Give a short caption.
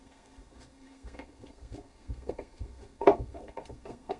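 Wooden cupboard door and its hinge hardware being handled and fitted: a run of irregular clicks and knocks.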